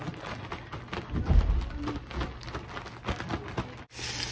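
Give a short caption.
A plastic bag holding flour and chicken pieces rustling and crinkling as it is shaken.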